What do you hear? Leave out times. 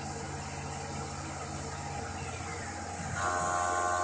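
CNC vertical milling machine running: a steady machine hum from the spindle and axis drives.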